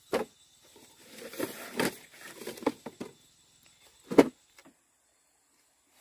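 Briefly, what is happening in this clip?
A few sharp knocks or clatters.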